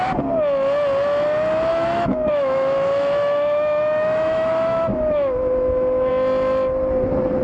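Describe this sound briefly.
Lexus LFA's 4.8-litre V10 engine accelerating hard in three runs, its pitch climbing and stepping down at each upshift, with stretches held at steady high revs between.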